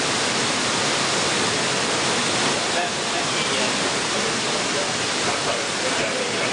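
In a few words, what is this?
air flow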